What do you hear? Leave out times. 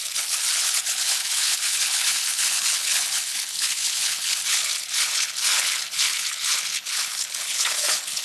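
Clear disposable plastic gloves crinkling and rustling while hands lay fillings on seaweed and rice and roll and press a gimbap on a plastic rolling mat, with a couple of brief pauses.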